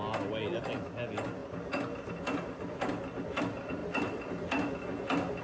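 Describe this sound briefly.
Economy hit-and-miss stationary gas engine running, its flywheels turning: a fast, steady clicking of the valve gear and governor.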